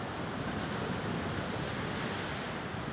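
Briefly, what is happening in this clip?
Sea surf breaking and washing over rocks, with wind rushing across the microphone.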